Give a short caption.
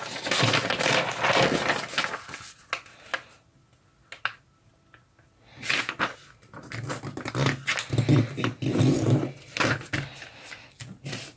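A sheet of origami paper being folded in half and creased by hand, the paper rustling and scraping against the desk as the fold is pressed flat.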